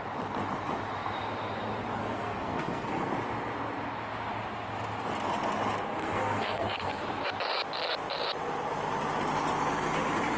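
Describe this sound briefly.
Road vehicles passing over a railroad grade crossing: steady tyre and engine noise.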